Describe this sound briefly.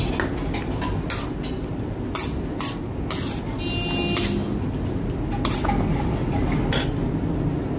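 A spatula stirring a thick cream sauce in a nonstick pan.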